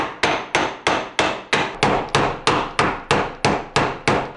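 Hammer blows on a steel hatchet head in a steady rhythm, about three a second, each with a short ring, knocking the old head off its loose wooden handle.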